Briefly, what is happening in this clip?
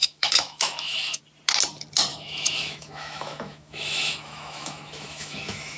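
Irregular sharp metallic clicks and taps from a hex key working the stainless cap screws of a lathe collet chuck mount as it is adjusted and tightened to run true.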